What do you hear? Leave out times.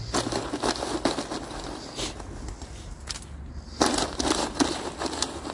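Rustling and crunching of soil and charcoal lumps being handled and spread on a garden bed, in two long stretches with scattered crackles, over a low rumble of wind on the microphone.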